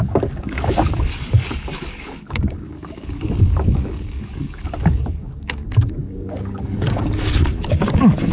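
Water splashing and lapping around a jet ski, with scattered knocks and a few sharp clicks.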